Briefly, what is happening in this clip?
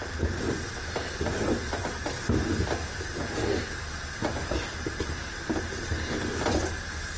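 Long wooden spoon stirring a thick sesame-and-hazelnut zrir paste in a large aluminium pot.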